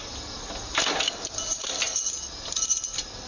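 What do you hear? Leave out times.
Automatic feeding rivet machine setting rivets through a brake lining into a brake shoe: a string of sharp metallic clinks and clacks at irregular intervals, sometimes several close together, over the steady low hum of the machine's motor.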